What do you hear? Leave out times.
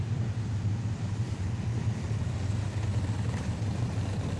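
Engines of many motorcycles, several of them large cruisers, rumbling past in a long column, blending into one continuous low drone that swells and eases slightly as bikes come and go.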